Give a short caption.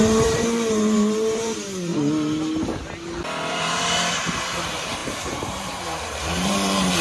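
Rally cars accelerating hard along a wet road, engines climbing in pitch and dropping back at each gear change, several times over, with the hiss of rain and wet tyres underneath.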